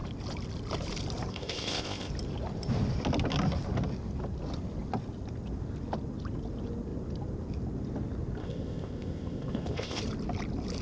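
Water lapping against a small boat's hull, with scattered light clicks and knocks. There is a brief louder noise about three seconds in.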